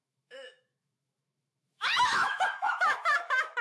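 A brief kitten meow, then about halfway through a person bursting into loud, high-pitched laughter in a quick run of about eight bursts.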